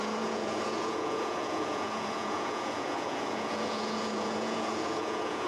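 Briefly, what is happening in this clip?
Metal shaper running steadily, its bull gear and rocker arm turning inside the column as the ram strokes back and forth.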